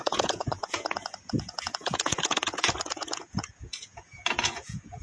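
A whole apple being twisted and broken apart by hand, its crisp flesh giving a rapid run of crackling cracks and crunches, with one more short burst of cracking near the end.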